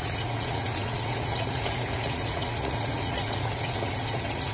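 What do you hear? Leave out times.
Electrolux LAI17 top-load washing machine filling with water: a steady rush of water pouring into the drum over a low hum.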